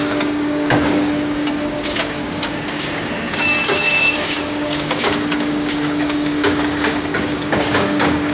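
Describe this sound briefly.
Automatic block-gluing machine for chipboard furniture strips running: a steady hum under frequent clacks and knocks of wooden parts, with short hisses of air several times as its pneumatic cylinders release.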